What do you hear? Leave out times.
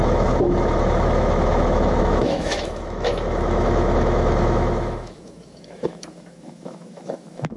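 Caterpillar D4C bulldozer's diesel engine running hard and steady as the blade is forced down against a chain.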